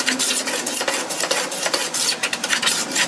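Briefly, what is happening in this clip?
No. 7 jointer hand plane scraping shavings off a wooden board in a rapid run of strokes, taking down high spots to flatten out a twist.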